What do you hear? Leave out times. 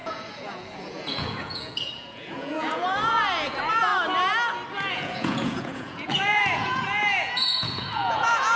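Basketball bouncing on a hardwood gym floor during play.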